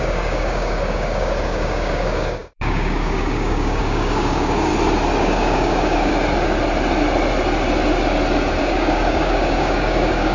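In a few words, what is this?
sprayer engine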